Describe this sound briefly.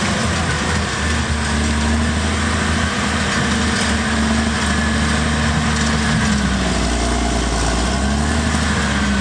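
Caterpillar D6R XL bulldozer's diesel engine running hard as the blade pushes a load of dirt and rocks, its note dipping and rising again several times.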